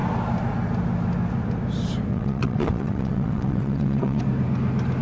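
Ford F-150 Raptor's twin-turbo V6 running at low speed, heard from inside the cab as a steady low drone that drops a little in pitch and settles about two thirds of the way in. A brief hiss comes around two seconds in, followed by a couple of sharp clicks.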